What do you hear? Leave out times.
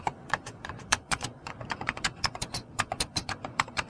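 Typing on a computer terminal keyboard.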